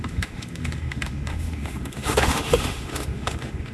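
Small screwdriver working out the screws that hold plastic retaining straps to a cardboard packaging insert: scattered light clicks and ticks, with a short scraping rustle about two and a half seconds in.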